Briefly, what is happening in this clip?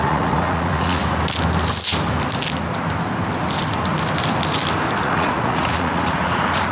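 Footsteps of a person walking over grass and earth.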